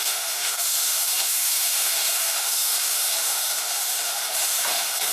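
A black spatula stirring a stainless steel pot of simmering satay sauce: a steady bubbling hiss that swells unevenly with the stirring strokes, as starch thickener is worked in and the sauce thickens.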